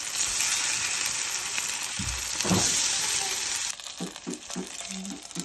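Grated pumpkin fritters sizzling in hot oil in a frying pan as they are turned by hand, with a thump near the middle. The sizzling cuts off abruptly about two-thirds of the way through.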